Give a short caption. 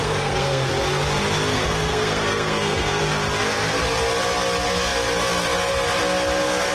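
Small-block gasoline V8 of a Chevrolet pulling pickup running at high revs under full load as it drags a weight-transfer sled.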